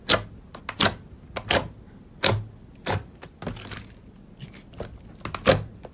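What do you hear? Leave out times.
Slime being squeezed and stretched by hand, giving a dense run of sticky clicks and pops.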